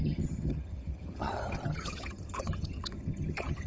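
River water sloshing and trickling against a rock at the bank. There is low rumble in the first second and a scatter of small clicks and knocks in the second half.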